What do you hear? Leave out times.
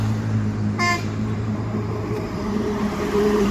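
A Massey Ferguson 35 tractor's Simpson diesel engine running steadily as it drives along a busy road.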